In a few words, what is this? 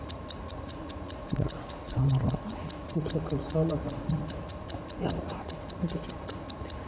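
countdown timer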